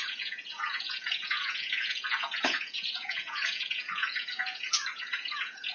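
Oil sizzling and spattering steadily in a wok over a wood fire, with a couple of sharp clicks, about two and four and a half seconds in.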